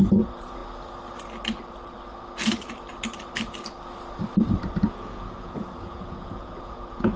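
Scattered light clicks and taps of small clock parts and tools being handled on a workbench during alarm-clock reassembly, a few sharper knocks among them, over a faint steady hum.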